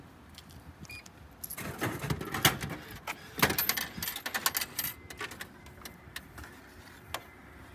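A steel can of coffee dropping through a DyDo drink vending machine after a button press: a burst of clanking and rattling for about three and a half seconds, starting about one and a half seconds in. A few light clicks follow near the end as the pick-up flap is pushed open.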